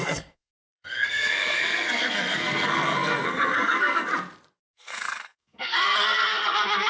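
Horses whinnying: four separate calls with short silent gaps. A quavering whinny comes at the start, then a long one lasting about three seconds, a brief one, and another near the end.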